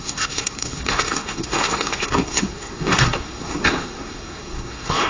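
Hands pressing strips of masking tape over the plastic transport buttons of a Tascam 244 cassette portastudio. The sound is faint rustling and scattered small clicks, with one sharper click about three seconds in.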